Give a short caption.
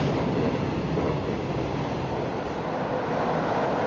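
Long freight train of container and tank wagons rolling past at speed, its wheels clattering steadily over the rail joints.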